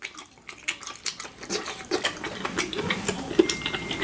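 Close-up chewing of a spear of sautéed asparagus: wet, smacking mouth sounds with dense, irregular crackling clicks that grow busier over the second half.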